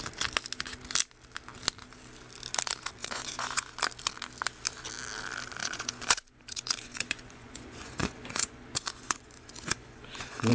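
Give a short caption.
An adhesive label and plastic wrap being peeled by hand off a UPS battery pack: irregular crackling, tearing and crinkling with small clicks throughout.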